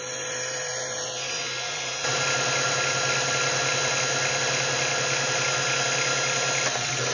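Mini mill spindle running a fly cutter through a facing pass on an aluminium block: a steady motor hum with the cutting noise over it, which gets louder about two seconds in.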